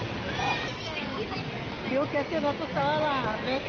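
People's voices talking and calling out, the words not clear, strongest in the second half, over a steady background of outdoor chatter.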